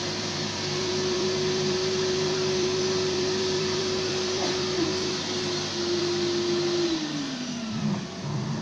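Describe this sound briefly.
Kärcher washing vacuum (spray-extraction upholstery cleaner) running steadily, its motor whining over the rush of suction as the nozzle is worked over the sofa fabric.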